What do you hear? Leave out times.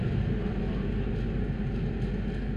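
Automatic car wash running: a steady rush of water spraying and sheeting over the car and the camera on it, with the wash equipment running.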